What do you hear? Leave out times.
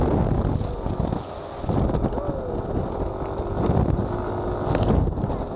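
Wind buffeting the microphone of a camera riding on a moving Yamaha NMAX scooter, a loud rumble that swells and drops in irregular gusts, with the scooter's engine running beneath it.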